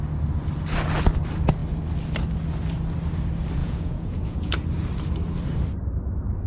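Spinning rod and reel being handled: a short rustle about a second in and a few sharp clicks, over a steady low rumble.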